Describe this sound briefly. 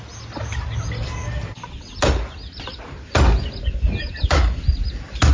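Firewood being chopped.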